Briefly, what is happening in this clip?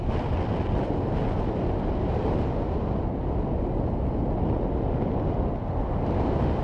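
Wind rushing over the camera microphone of a paraglider in flight.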